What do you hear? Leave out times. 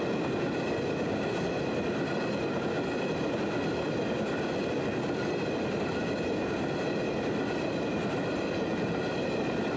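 Covered hopper cars of a long freight train rolling past close by: a loud, steady rumble of steel wheels on the rails, with a set of steady high-pitched tones ringing above it.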